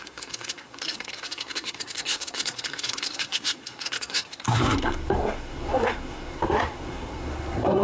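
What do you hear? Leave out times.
Hand scraping on a fibreglass boat hardtop panel.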